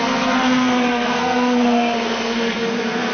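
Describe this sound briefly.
A pack of Junior TKM racing karts' two-stroke engines running at high revs, several engine notes overlapping, their pitch wavering up and down as the karts accelerate and lift through the corners.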